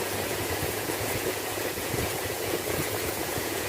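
Steady low rumbling hum of background machinery-like noise, without distinct events.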